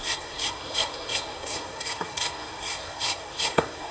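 Large kitchen knife scraping over a piece of cow skin held in the hand, in short strokes about three a second, cleaning the skin's surface.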